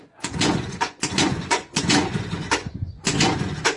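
Two-stroke MBK Ovetto scooter engine being kicked over again and again, about six short bursts of cranking that do not catch. The scooter has not been started in a long time.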